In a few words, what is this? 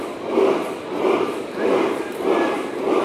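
crowd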